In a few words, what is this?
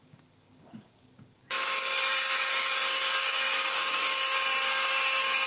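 chainsaw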